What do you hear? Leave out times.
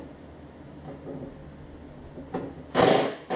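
Metal clanks and rattles from hand work on a steel riding-mower deck's spindle and blade-brake hardware.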